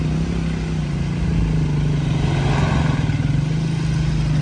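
A motor vehicle's engine running steadily at a constant pitch, with a brief swell of higher noise around the middle.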